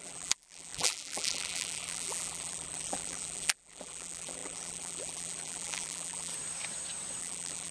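Insects calling in a steady, high-pitched, even drone over quiet water. Sharp clicks break in at about half a second, a second, and just before three and a half seconds in, with the sound cutting out briefly after the first and last.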